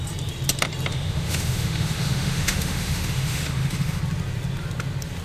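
Steady low background hum with a scattering of small, sharp clicks and taps as a mobile phone and its parts are handled.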